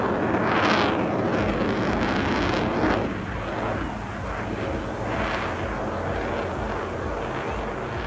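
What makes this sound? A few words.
jet engine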